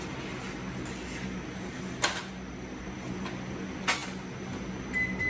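Slotted spatula knocking twice against a frying pan as raw beef is scraped in and stirred, over a steady low hum. A short high beep sounds near the end.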